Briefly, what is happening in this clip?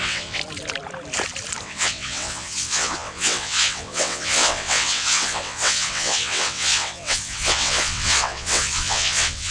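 Footsteps sloshing and splashing through a flooded, muddy rice paddy: a run of short wet splashes, one after another, over a steady low rumble.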